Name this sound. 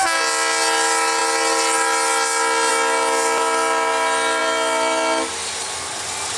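train horn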